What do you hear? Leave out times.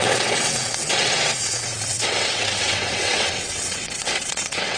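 Stick (MMA) welding arc from an inverter welder, 2.5 mm electrode at 150 A on 3 mm steel angle.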